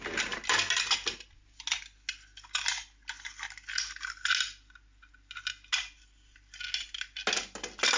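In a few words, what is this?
plastic toys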